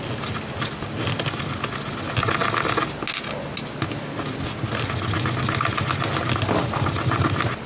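Small hand-work sounds: two bouts of scraping and rubbing full of small clicks, with one sharp click about three seconds in.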